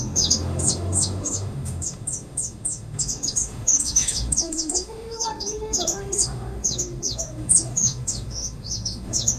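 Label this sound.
finch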